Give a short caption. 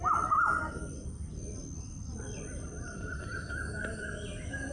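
Birds calling outdoors.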